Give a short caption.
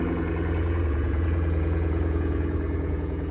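A 2023 Cadillac Escalade-V's supercharged 6.2-litre V8 idling after a cold start. It runs at a high, loud fast idle.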